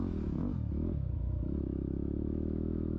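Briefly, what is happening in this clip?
Yamaha WR250R's single-cylinder four-stroke engine running under way, its pitch rising and falling with the throttle.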